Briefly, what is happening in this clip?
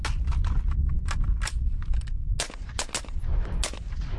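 A 5.56 AR pistol with an 8-inch barrel fires through a Wolfpack Armory Disruptor 556K suppressor mounted directly to the muzzle, below the can's minimum barrel length.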